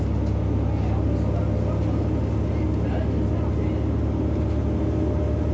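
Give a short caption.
VDL Citea CLF 120 city bus underway, heard from inside.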